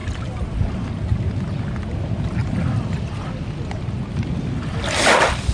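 Gentle waves lapping at a shallow sandy shore over a steady low rumble. About five seconds in, one brief, louder wash of water comes in.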